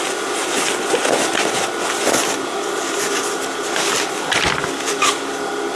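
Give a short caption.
Fabric being handled and rubbed while a sewn bag flap is turned right side out and smoothed.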